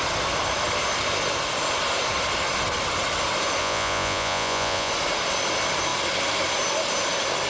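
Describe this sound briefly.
Aérospatiale Écureuil helicopter running on the ground, its turbine and rotor making a steady, loud rush with a thin high whine.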